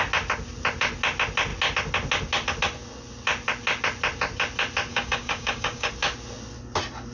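Knife chopping a carrot on a wooden cutting board in quick, even strokes, about six a second, in three runs with short pauses between; the chopping stops about six seconds in.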